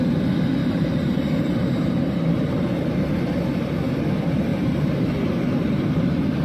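A steady, loud, low mechanical rumble that runs unchanged throughout.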